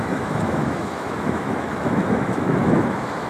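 Wind buffeting the microphone in uneven gusts, over the wash of the sea against the rocky shore.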